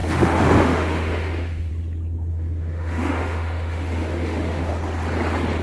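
Small waves of a calm sea washing onto the beach, two swells of surf: the first and loudest about half a second in, the second building from about three seconds in.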